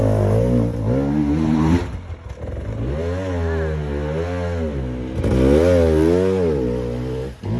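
Dirt bike engine revving up and down in three long surges under load as it climbs a steep, rocky gully, easing off near the end.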